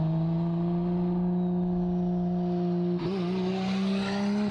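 Toyota Supra MK4's single-turbo 2JZ straight-six accelerating in second gear with only the downpipe fitted and no silencer, so it is running essentially open. The engine note climbs steadily, wavers briefly about three seconds in, and drops as the throttle closes near the end.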